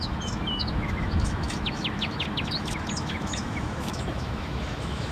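Small birds chirping in quick, short notes over a steady low rumble of street noise.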